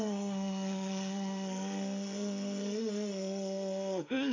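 A man's voice making a long, steady buzzing drone that imitates a small electric food processor chopping salsa, held on one deep breath. The pitch sags slightly, then wobbles and falls away about four seconds in as the breath runs out.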